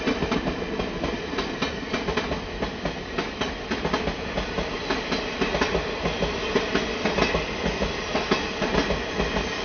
Xiping Rd., Douliu City - Next to the railroad tracks
Next to the railroad tracks, The train passes by
Zoom H2n MS+XY